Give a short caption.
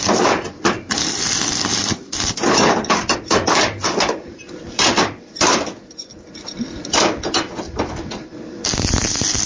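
Stick arc welding crackling in short stretches that break off abruptly, mixed with repeated clanks and knocks of steel bars and pipe being handled and set against the steel door frame.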